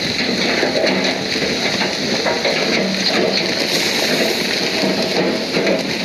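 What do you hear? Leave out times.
Bulldozer working, pushing rock and dirt.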